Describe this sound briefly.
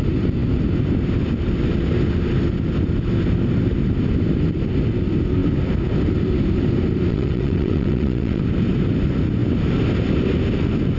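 Yamaha sport motorcycle riding at road speed, heard from the bike itself: a steady engine note mixed with heavy wind and road noise.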